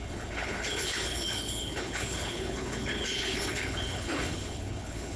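Steady low background hum with about five short, faint clicks and scrapes of a steel nail instrument working under the edge of a toenail.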